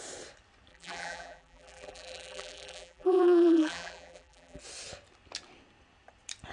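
A woman breathing hard through her mouth after eating extremely spicy hot wings, several airy hissing breaths in and out against the burn. About three seconds in she lets out a short falling voiced "ooh", the loudest sound. Two small mouth clicks follow later as she goes back to eating.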